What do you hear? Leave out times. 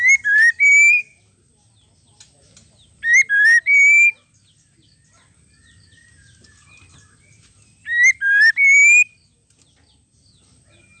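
Female white-rumped shama calling.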